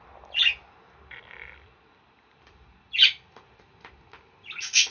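Budgerigar with a broken-off beak giving short, raspy squawks while its head is scratched: one about half a second in, another about halfway, and a quick pair near the end.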